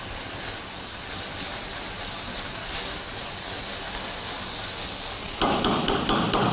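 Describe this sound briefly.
Tomato-and-onion masala sizzling in oil in a nonstick frying pan on a gas burner, steadily stirred and scraped with a silicone spatula.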